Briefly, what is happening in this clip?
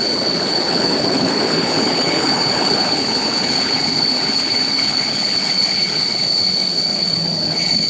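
Passenger train hauled by an EP08 electric locomotive rolling into an underground station platform, its coaches rumbling steadily over the rails.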